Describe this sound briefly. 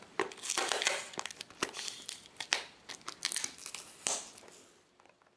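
Plastic wrapping on a small box being cut with scissors and torn away by hand.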